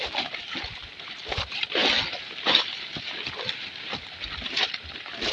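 Footsteps brushing and crunching through dense leafy ground cover and grass, an uneven series of rustling steps with a few louder ones.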